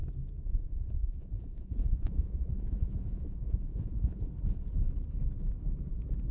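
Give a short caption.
Wind buffeting the microphone along with the road noise of a moving car.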